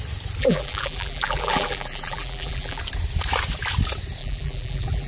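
Hands digging and squelching in wet mud, with a series of sharp wet clicks and slaps. About half a second in, one short sound glides steeply down in pitch.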